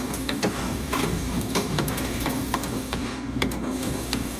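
CNC wire-bending machine running: a steady motor hum with irregular sharp clicks and knocks, two or three a second, as the wire is fed through the rollers and bent.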